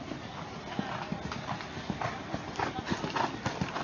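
A horse's hoofbeats on the sand arena footing, growing louder as it comes close past the microphone in the second half.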